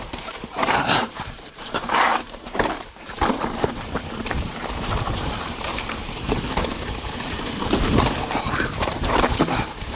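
Mountain bike riding down a rocky dirt singletrack: constant rumble and crunch of the tyres over dirt and stones, broken by frequent irregular knocks and rattles as the bike hits rocks and bumps.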